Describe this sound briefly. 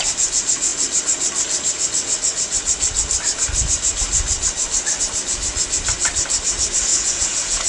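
Insects chirring: a high, steady, finely pulsed drone.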